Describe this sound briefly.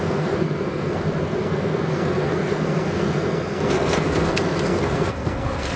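A heavy engine running steadily at a construction site, a constant low rumble with a held hum.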